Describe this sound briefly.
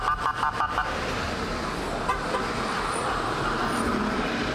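Traffic of idling and moving emergency and police vehicles.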